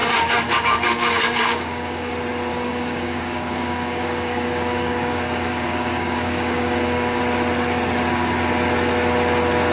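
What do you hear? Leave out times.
Towable engine-driven wood chipper running steadily, its cutter chewing up fed branches.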